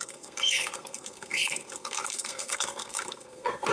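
Metal spätzle press being squeezed over a pot of boiling water: scratchy crackles and rapid light clicks as the dough is forced through the holes, with two sharper metallic clicks near the end.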